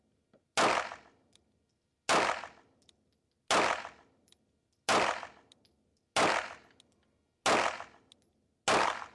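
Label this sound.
pistol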